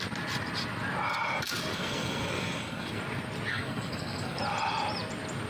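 Knife cutting into a crisp green mango: a few light clicks and one sharp snap a little under two seconds in.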